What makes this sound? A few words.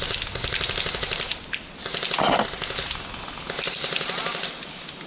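airsoft gun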